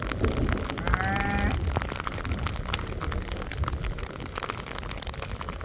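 Hailstones striking in a dense run of sharp ticks during a heavy hailstorm, with a sheep bleating once about a second in.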